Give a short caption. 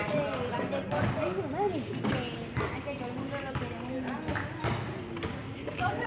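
Children's voices chattering over each other, with a few sharp knocks scattered through.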